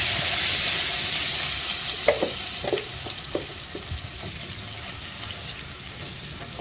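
Ground pumpkin-seed and peanut paste sizzling as it hits hot oil in a clay cazuela, loudest at first and dying down over several seconds. A wooden spoon scrapes the paste out of the blender jar and stirs it, with a few light knocks about two and a half seconds in.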